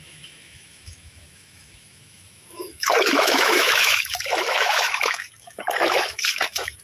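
Shallow creek water splashing and sloshing in several loud bursts, starting about two and a half seconds in, as the water is disturbed.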